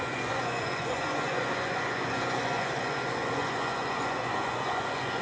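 Passenger train pulling away from a station, its wheels rumbling on the rails with a steady high-pitched squeal held over the rumble.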